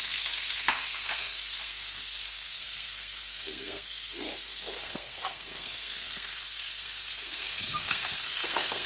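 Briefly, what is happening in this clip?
Pieces of veal kidney sizzling in hot oil in a frying pan over high heat, with the clicks and scrapes of a fork turning them against the pan.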